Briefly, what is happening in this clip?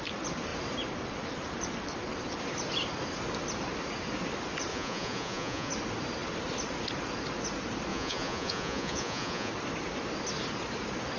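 Steady outdoor rural ambience with insects droning and many short, high chirps scattered throughout, plus a few brief ticks.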